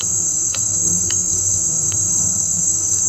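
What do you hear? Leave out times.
Insects trilling steadily in one continuous high-pitched band.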